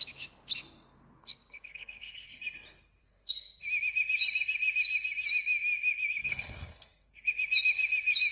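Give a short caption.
European goldfinch chicks begging.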